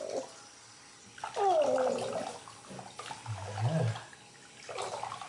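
Water sloshing and splashing in a bathroom sink as hands wash a Labrador puppy, with one drawn-out voice-like sound falling in pitch about a second in.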